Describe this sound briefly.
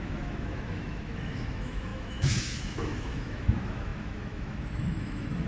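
Steady hum of mask-production machinery on a factory floor.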